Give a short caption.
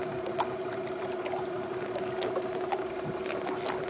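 Glass-bottom boat's motor running with a steady, even hum, while water sloshes against the hull with scattered small knocks and splashes.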